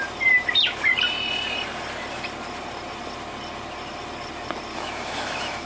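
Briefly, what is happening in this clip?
Swallows calling: short chirps and buzzy twittering notes in two bouts.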